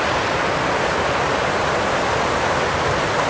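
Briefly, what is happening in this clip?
A steady, even rushing noise outdoors at night, with no beat or change in level.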